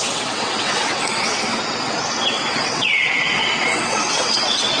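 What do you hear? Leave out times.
Outdoor forest ambience: a steady hiss with repeated high chirps of birds and insects.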